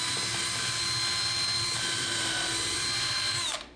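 Cordless drill running at a steady high speed with a constant whine as it bores into the wooden table frame, stopping near the end.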